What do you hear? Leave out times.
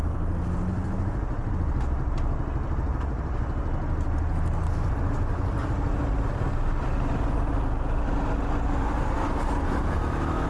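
Fuel-injected 125 cc G-Moto Cross X PRO EFI moped engine running steadily under way, with a continuous road-riding rush.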